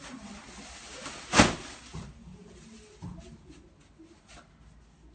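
Rustling of a thin disposable plastic apron being pulled on over the head and down over a disposable gown, with one sharp, loud snap of plastic about one and a half seconds in. It then settles to a few faint rustles.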